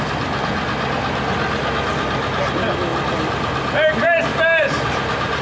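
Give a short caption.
A vehicle engine idling steadily.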